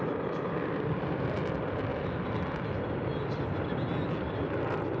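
Jet engines of a pair of Su-35S fighters flying at a distance, a steady rushing noise with no rise or fall.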